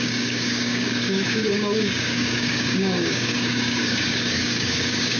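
Tap water running steadily into a sink during hand washing, played back over a hall's loudspeakers.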